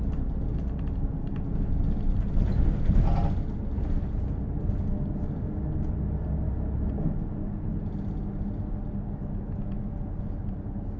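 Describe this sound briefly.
Interior running sound of a Hino Blue Ribbon City KL-HU2PREA city bus's diesel engine and drivetrain.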